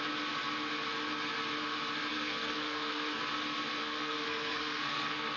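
HH Roberts 14x40 CNC lathe powered up and running, giving a steady whir and hum with a couple of steady tones under a hiss.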